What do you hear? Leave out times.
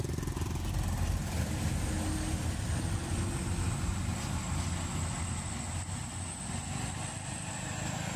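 Hino TI six-wheel dump truck's turbocharged diesel engine pulling uphill as it approaches and passes.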